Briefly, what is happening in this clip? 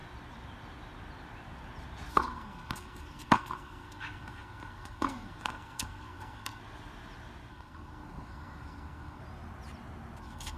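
Tennis balls struck by rackets and bouncing on a hard court during a rally.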